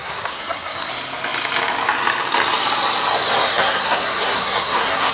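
Rustling and scraping with small clicks as hands work a rubber line off the carburetor of a 4-cycle string trimmer engine, getting busier about one and a half seconds in.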